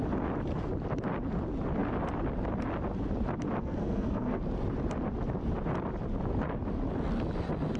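Wind rushing over the microphone of a handlebar-mounted camera on a bicycle moving at speed: a loud, steady rush with scattered light ticks.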